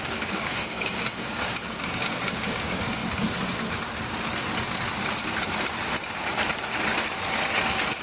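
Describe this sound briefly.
Battery-powered Plarail Advance toy Shinkansen trains running on plastic track close by: a dense, steady rattling whir of small motors and plastic wheels.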